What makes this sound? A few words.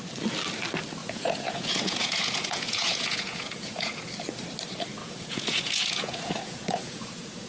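handling noise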